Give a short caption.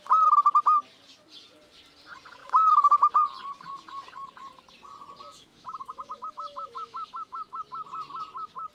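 Zebra dove (perkutut) singing.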